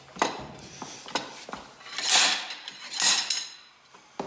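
Slide hammer banging out the old wastegate bushing from a BMW N54 turbocharger housing: several sharp metallic clanks as the weight strikes its stop, each with a short ring, the two loudest about two and three seconds in.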